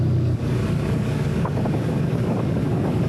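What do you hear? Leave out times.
Ducati motorcycle engine running under way, its pitch stepping up and down several times as the rider shifts and changes speed, with wind buffeting the microphone.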